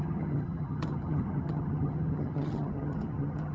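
Steady low rumble, then near the end a diesel locomotive's air horn starts to sound.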